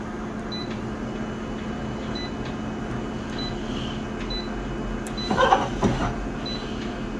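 Colour photocopier idling with a steady low hum, while short faint high beeps sound as its touchscreen buttons are pressed. A brief rustle comes about five and a half seconds in.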